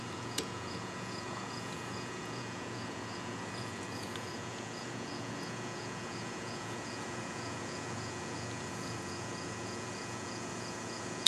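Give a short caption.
Insects chirping in an even, rapid pulse over a steady outdoor background.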